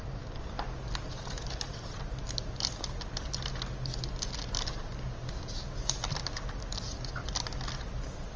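Thin Bible pages being leafed through by hand: a quick, irregular run of crisp paper rustles and ticks, over a steady low hum.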